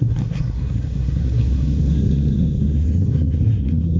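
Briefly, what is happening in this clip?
Large touring motorcycle riding past at low speed.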